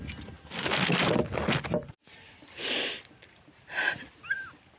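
Rustling and knocking of a phone being handled for about two seconds, then three short breathy sniffs about a second apart from a woman crying.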